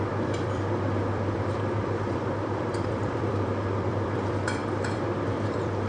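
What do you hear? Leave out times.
Rice being eaten by hand from a plate, with a few plate clinks.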